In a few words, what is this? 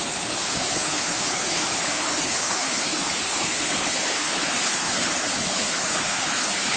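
stream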